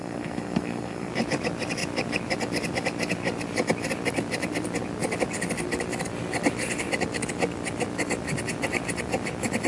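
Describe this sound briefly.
Small file scraping in quick, short strokes across the stainless steel fret ends of a maple guitar neck, shaping and rounding them smooth.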